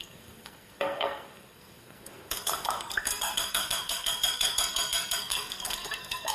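Wire whisk beating eggs and milk in a ceramic bowl: a fast, even clinking of the metal tines against the bowl, about six strokes a second, starting about two and a half seconds in and stopping near the end. Before it, a single clink about a second in as the small glass milk bottle is set down.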